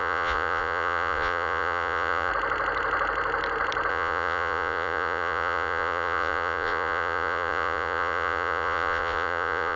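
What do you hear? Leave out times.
Motorcycle engine idling steadily, with a few light ticks scattered through it.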